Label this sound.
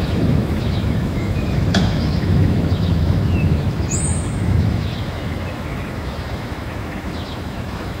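thunder, bird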